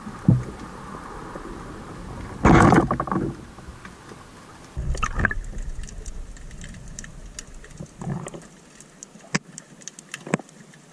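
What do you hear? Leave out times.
Underwater speargun shot.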